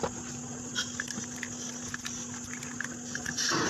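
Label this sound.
gas torch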